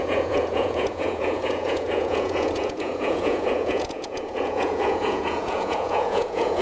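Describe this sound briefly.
Large-scale garden railway model steam locomotive and coaches running past.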